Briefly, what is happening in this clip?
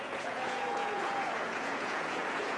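Audience applauding steadily, starting right as the sixth graders are announced.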